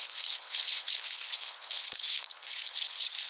Sound effects > Natural elements and explosions
Rusting in autumn leaves on the grass. Recorded with a Rode NTG-3.